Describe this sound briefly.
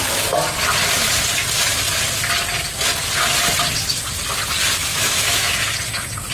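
Watermelon flesh being squeezed and mashed by gloved hands through a wire strainer in a stainless steel bowl: a steady wet squishing.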